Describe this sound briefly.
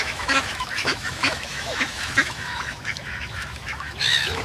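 Ducks quacking repeatedly in irregular bursts.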